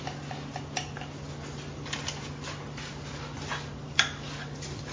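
Spoon scraping and tapping against a glass container as melted chocolate is scooped out, in faint scattered clicks and scrapes with one sharper tap about four seconds in.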